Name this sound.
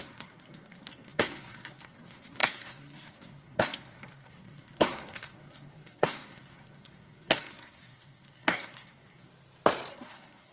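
chopping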